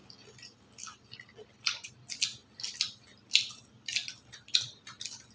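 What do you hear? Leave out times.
Close-up mukbang eating sounds: noodles being chewed, with forks clicking and scraping on the plates in short, sharp bursts that come in clusters.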